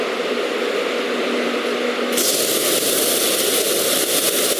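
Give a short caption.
Steady hissing roar of a portable CNC plasma cutting machine's torch, cutting steel plate.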